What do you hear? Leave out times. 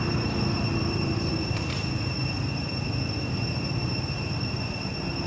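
Steady high-pitched drone of insects, one unbroken tone with fainter overtones above it, over a low steady rumble.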